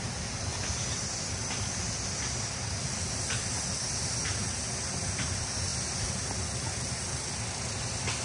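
Outdoor ambience: insects trilling steadily over a low, steady rush, with a few faint ticks scattered through it.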